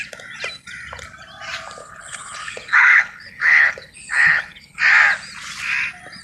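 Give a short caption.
Birds calling.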